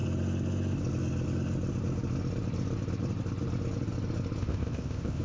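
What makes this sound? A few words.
tractor engine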